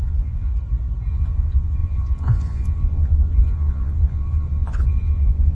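Low, steady engine rumble heard from inside a car cabin, with faint clicks about two and a half and five seconds in.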